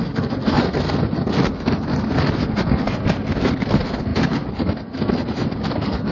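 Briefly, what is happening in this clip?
Strong wind buffeting a microphone riding on top of a truck at highway speed: a steady heavy rush with constant irregular gusty thumps, over the low rumble of the road travel.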